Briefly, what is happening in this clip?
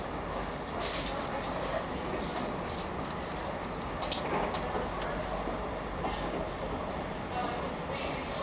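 Passenger train running, heard from inside the carriage: a steady rumble and rattle of the moving train.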